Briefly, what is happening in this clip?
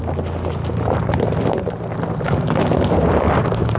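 Tyres of the Mercedes G580 electric SUV crunching and crackling over loose rocks and gravel at crawling speed, with a low steady hum underneath.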